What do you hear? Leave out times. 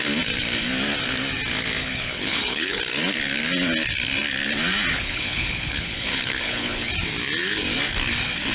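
Suzuki RM-Z250 four-stroke single-cylinder motocross bike revving hard under riding load, its pitch climbing and falling again and again as the rider accelerates, shifts and backs off.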